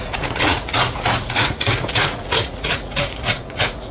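A printed paper sheet being torn by hand along its edge, in a quick series of short rips.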